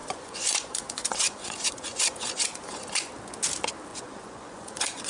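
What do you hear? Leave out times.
A thick kukri blade whittling a wooden stick.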